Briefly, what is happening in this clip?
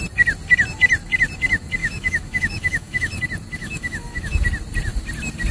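Grey francolin calling.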